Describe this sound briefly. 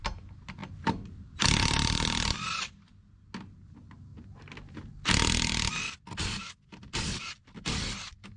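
Cordless impact wrench hammering on a truck wheel's lug nuts in bursts.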